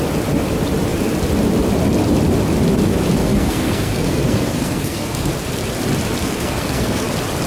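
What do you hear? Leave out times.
Steady rain falling.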